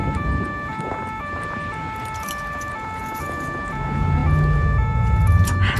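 Two-tone emergency siren alternating steadily between two pitches, each held about half a second. A low rumble swells in under it about two-thirds of the way through.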